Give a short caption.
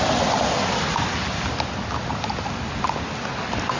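Horses walking, their hooves clip-clopping irregularly on the street.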